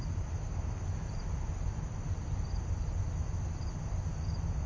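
Outdoor ambience of insects trilling steadily in a high pitch, with a short chirp about once a second, over a steady low rumble.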